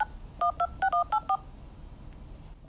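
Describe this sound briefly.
Smartphone dialer keypad playing touch-tone (DTMF) beeps as a phone number is keyed in.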